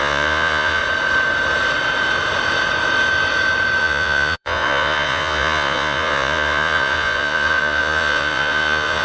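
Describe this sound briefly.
Tupolev Tu-134A-3's two rear-mounted Soloviev D-30 turbofans running at taxi power as the jet rolls past: a steady high whine over a low rumble.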